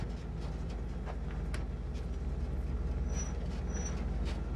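Large vehicle's engine running at idle with a steady low rumble, while a few sharp clicks and knocks come from the cab door and from someone climbing into the cab. Two short high beeps sound a little after the middle.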